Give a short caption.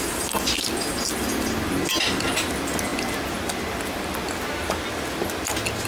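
Raw crab pieces, octopus and shrimp being laid by hand into a stainless steel pot over sliced corn and carrots: scattered hard clicks and taps of shell and hand against the pot.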